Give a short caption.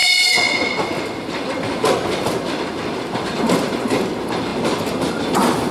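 DR1A diesel multiple unit arriving at a station.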